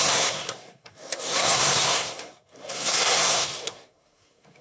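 Knitting-machine carriage pushed back and forth along the needle bed of a Silver Reed punchcard knitting machine on lace transfer rows, each pass a rasping sweep over the needle butts. One pass ends about a second in, two more follow, and the last stops about four seconds in.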